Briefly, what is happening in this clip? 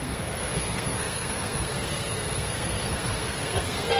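Passenger train running round a curve, heard from the open door of a coach: a steady rumble of wheels on track with occasional sharp clicks from the rail joints.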